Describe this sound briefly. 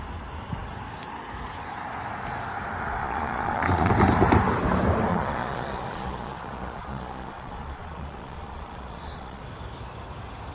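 Motor vehicles passing by.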